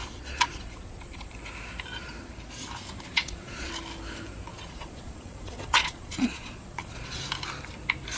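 Irregular sharp clicks and clacks, about seven, from a Tecumseh mower's recoil starter being handled: the pulley turned by hand and the starter rope worked through it.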